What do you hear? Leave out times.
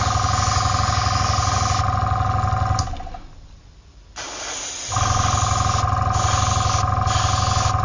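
Airbrush spraying clear varnish.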